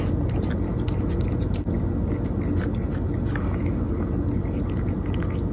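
A cat chewing and lapping wet chunky tuna cat food from a paper bowl, with many small wet smacks and clicks of its mouth. A steady low hum runs underneath.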